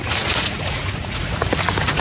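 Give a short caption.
Water lapping at the river's edge over a steady low rumble of wind.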